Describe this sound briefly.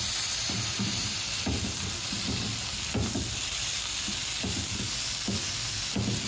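Beef mince patties sizzling in hot oil on a flat griddle pan while a metal spatula smashes them flat, knocking and scraping against the pan a dozen or so times over a steady frying hiss.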